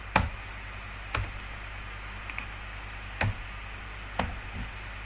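Four separate sharp clicks, about a second apart, from the computer's mouse and keyboard as an exponent is entered in an equation editor, over a faint steady low hum.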